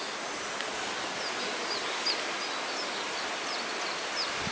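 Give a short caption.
Outdoor ambience.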